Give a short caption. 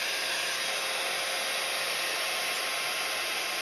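Small handheld hot-air blower (heat gun) running steadily, blowing air over wet acrylic pour paint.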